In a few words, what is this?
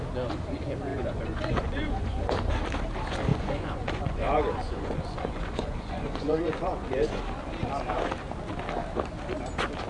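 catcher's mitt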